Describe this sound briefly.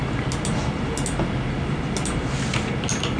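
Computer keyboard keystrokes: scattered single key presses, about eight sharp clicks at uneven intervals.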